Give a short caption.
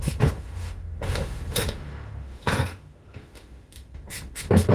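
Metal hand tools clinking and knocking against a starter motor while a 7 mm key is fitted to its bolts. The knocks are irregular.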